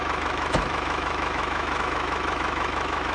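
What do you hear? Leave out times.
Tractor engine running steadily with a knocking chug, matching a toy mini tractor pulling a cultivator and a loaded trolley.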